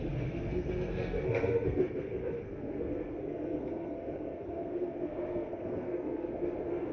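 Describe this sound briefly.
Detroit People Mover car running on its elevated guideway, heard from inside: a steady rumble of steel wheels on rail under the whine of its linear induction motors.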